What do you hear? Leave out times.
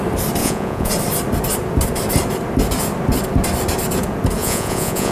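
Marker pen writing and drawing on flip-chart paper: a long series of short scratchy strokes in irregular runs.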